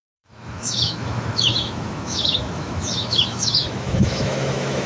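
A small bird chirping: six or seven short, falling chirps about half a second apart, over a steady low hum. A single low thump about four seconds in.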